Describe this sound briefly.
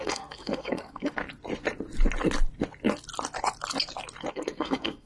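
Close-miked ASMR chewing of a mouthful of grilled abalone.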